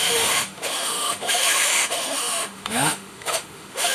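Electric motors and metal gear drives of a WLtoys 16800 RC excavator whirring in three short bursts as its transmitter sticks are worked.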